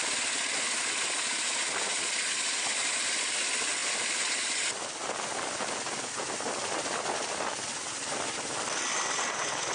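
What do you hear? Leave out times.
Steady, loud aircraft engine noise with a hissing character.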